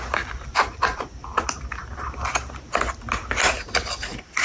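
Irregular light clicks and taps of a small cardboard product box being handled and opened, with the sharpest click about three and a half seconds in.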